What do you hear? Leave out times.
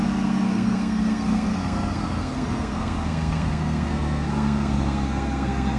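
1959 Chevy Viking truck's engine running under way, heard from inside the cab.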